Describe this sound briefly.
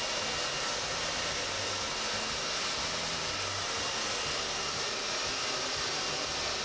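Handheld hair dryer blowing steadily while hair is being styled.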